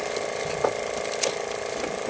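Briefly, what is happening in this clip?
Steady hum of a boat engine running.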